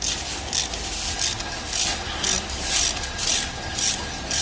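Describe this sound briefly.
Irregular rubbing and scraping of metal suspension parts as a coil-spring strut and lift spacer are handled and fitted together, over a low steady rumble.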